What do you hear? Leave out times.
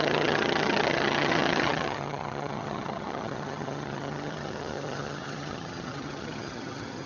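Helicopter flying low over the site, its rotor and engine noise falling steadily in pitch as it passes.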